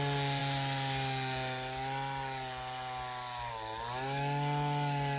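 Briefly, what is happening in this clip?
Two-stroke chainsaw in a chainsaw mill frame, ripping a log lengthwise.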